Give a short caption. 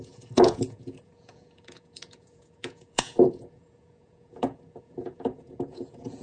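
Metal-on-metal knocks and clicks of locking pliers and a Yamaha Moto-4 350 carburetor body being handled and worked to loosen a brass fitting. The sharp strikes are scattered.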